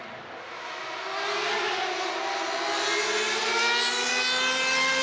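Ferrari 333 SP's 4.0-litre V12 accelerating, its high engine note climbing steadily in pitch and getting louder as the car comes close, then dropping in pitch near the end.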